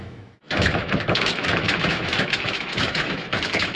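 Dense, rapid crackling that starts abruptly about half a second in and runs on fairly evenly, a fast run of sharp clicks.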